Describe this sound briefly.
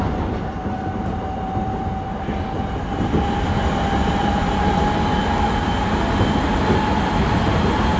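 Odakyu 1000-series electric train heard from inside the car. The traction motor whine rises slowly and steadily in pitch as the train gathers speed, over wheel and track rumble.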